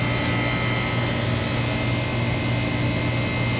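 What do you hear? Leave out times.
Steady low hum of room tone.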